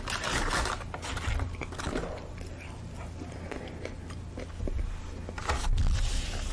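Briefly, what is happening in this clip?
Close-miked crunching bites and chewing of a crispy breaded fried chicken sandwich, coming in several loud spells, over a steady low hum.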